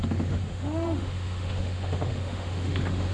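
A boat engine hums steadily under the hiss and splash of water spray on the sea surface, with wind on the microphone. About a second in there is one short rising-and-falling voice call.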